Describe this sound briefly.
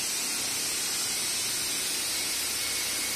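Walk-behind diamond-blade concrete saw cutting into a concrete slab, running loud and steady with a high hissing edge.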